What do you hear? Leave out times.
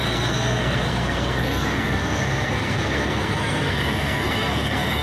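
Street traffic: a steady low engine rumble from trucks and other vehicles, with crowd voices murmuring.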